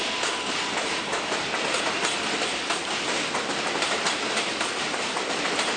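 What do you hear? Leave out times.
R188 subway train pulling out and accelerating.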